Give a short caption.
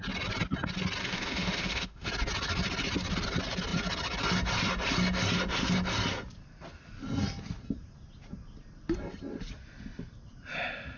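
Cast-iron exhaust manifold from a 1961 Cadillac 390 V8 scrubbed back and forth on 80-grit sandpaper stuck to a granite slab, a steady rasping scrape, flattening its warped head mating surface so the gasket will seal.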